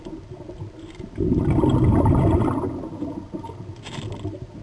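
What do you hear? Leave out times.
Scuba diver breathing through a regulator underwater.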